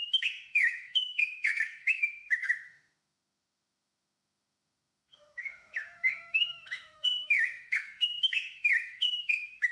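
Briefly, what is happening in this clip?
Yellow-vented bulbul singing.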